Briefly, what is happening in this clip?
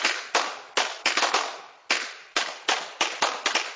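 A row of handguns firing together in a ragged volley: many sharp pistol shots in quick, irregular succession, some overlapping, each trailing off in a short echo.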